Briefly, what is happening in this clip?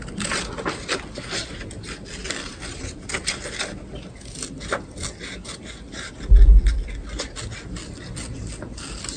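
Scissors snipping through a sheet of paper in quiet, short, irregular cuts as a curved outline is cut out.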